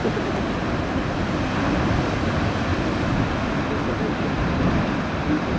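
Steady rushing roar of heavy ocean surf mixed with wind noise, with no distinct events.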